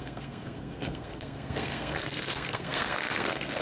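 Handling noise as a MacBook Air is slid out of its cardboard box and turned over: rustling and scraping that grows louder over the last couple of seconds, with a few light knocks.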